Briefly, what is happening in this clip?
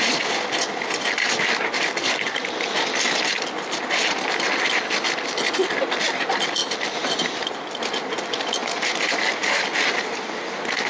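Irregular small clicks and crunches of broken ice and grit on asphalt, scuffed under boots and a dog's paws.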